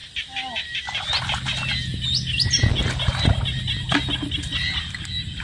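Small birds chirping in rapid trills, over low sloshing of hands groping through shallow muddy water. One sharp click about three and a half seconds in.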